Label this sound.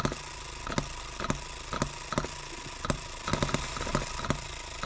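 model engine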